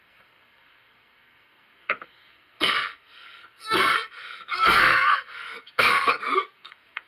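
A young man coughing hard in a string of harsh, irregular hacking coughs and throat clearing, starting about three seconds in after a single light tap.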